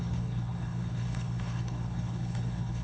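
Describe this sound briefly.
A steady low hum with a few sharp little clicks of hands working at a doll's packaging.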